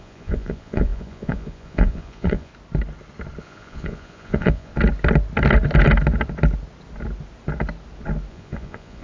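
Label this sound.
footsteps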